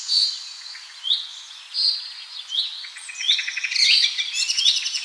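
Songbirds chirping: many short, high chirps and quick trills, one after another throughout.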